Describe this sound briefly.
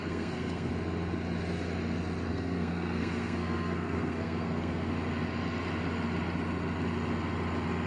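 John Deere 4650 tractor's 466-cubic-inch six-cylinder diesel running steadily under load while its PTO drives a 3975 pull-type forage harvester chopping alfalfa, a constant engine drone under the harvester's steady whir.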